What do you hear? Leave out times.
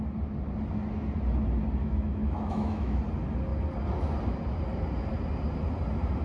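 Low, steady rumble of a London Underground train running through a deep-level tube tunnel, unseen from the platform.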